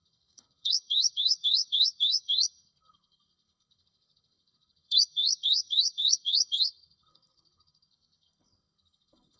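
Cinereous tit (gelatik batu) singing: two phrases of about seven quick, upward-sweeping whistled notes each, at roughly four notes a second, separated by a pause of about two seconds.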